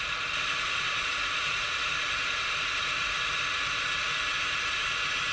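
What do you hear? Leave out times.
Proxxon PD 250/e mini lathe running steadily with a high whine as a threading tool is run along a freshly cut thread to clear its burrs.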